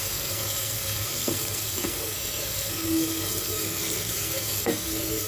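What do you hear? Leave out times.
Chopped tomatoes and spices sizzling in oil in a metal pot, with a spoon scraping and clinking against the pot as the mixture is stirred.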